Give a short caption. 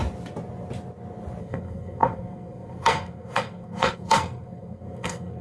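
Kitchen knife cutting vegetables on a plastic cutting board.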